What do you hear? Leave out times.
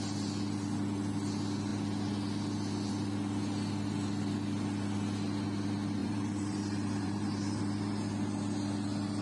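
Hydraulic excavator's diesel engine running steadily, a constant low hum that does not change pitch.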